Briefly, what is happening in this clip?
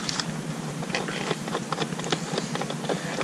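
Irregular light clicks and small rattles of hands handling the metal seat-lock bracket, cable and plastic parts under a motorcycle's seat.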